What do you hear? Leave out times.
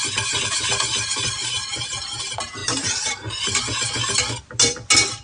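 Wire balloon whisk beating double cream into a mushroom velouté in a stainless steel saucepan: a rapid, steady whisking of wire against the pan.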